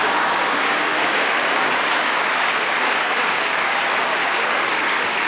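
Theatre audience applauding in a steady, dense round of clapping.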